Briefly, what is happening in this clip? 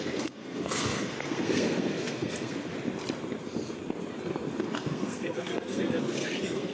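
Many firecrackers going off at once, a continuous crackle of small sharp bangs over a steady din.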